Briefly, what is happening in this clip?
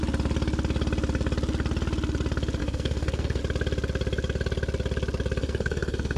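Mercury 15 HP EFI two-cylinder four-stroke outboard idling steadily in neutral out of the water on flushing earmuffs, with cooling water gushing out around the lower unit and splashing onto pavement.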